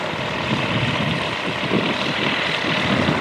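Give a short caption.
Tecnam P92 light aircraft's piston engine and propeller running steadily at low taxi power.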